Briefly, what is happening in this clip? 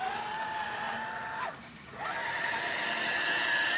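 Radio-controlled ZIL-130 scale truck running on a dirt trail, its motor sound rising and falling in pitch with the throttle.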